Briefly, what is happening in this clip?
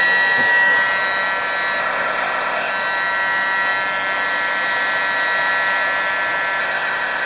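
Hot-air heat gun set to about 380 °C running steadily: a rush of blown air with a high fan-motor whine.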